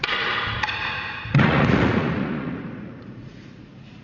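Steel sai clashing against a wooden bo staff four times, each hit ringing, the last two close together and the loudest, with the ring dying away in a large echoing hall.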